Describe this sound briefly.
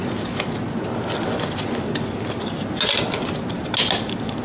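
A few light clicks and taps of a clear plastic control-board housing and its wires being handled.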